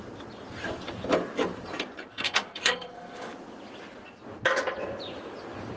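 A small padlock being unlocked and lifted off a metal hasp on a rusty steel door: a string of short metallic clicks and rattles. About four and a half seconds in comes a louder scraping clank of metal.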